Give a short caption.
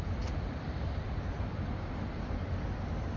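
A steady low outdoor rumble of city ambience, even in level throughout.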